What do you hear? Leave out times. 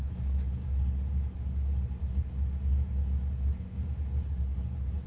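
A car engine idling with a steady, deep rumble.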